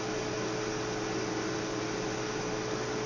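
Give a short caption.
Steady electrical hum of running equipment, two held tones over an even hiss.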